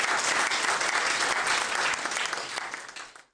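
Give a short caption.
Audience applauding, many hands clapping together.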